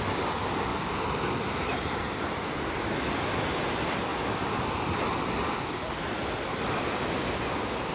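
Surf from the Sea of Azov washing onto a sandy beach, a steady rush of small waves that swells and eases every few seconds, with wind buffeting the microphone.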